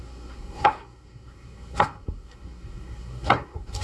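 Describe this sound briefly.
Kitchen knife chopping on a wooden cutting board.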